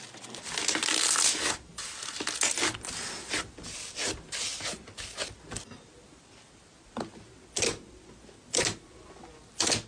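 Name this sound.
slime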